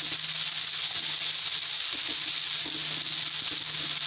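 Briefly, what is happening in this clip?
Diced onion sizzling in hot oil in a nonstick frying pan, with a utensil stirring and scraping it around the pan.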